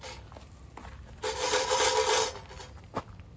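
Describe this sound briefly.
Tin snips clicking faintly as they trim the edge of a tin can lid.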